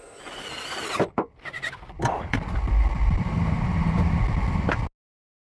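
Electric drill boring through a steel motor-mount plate, heard in short clips joined by abrupt cuts, the loudest stretch a rough low-pitched grinding; the sound stops dead near the end.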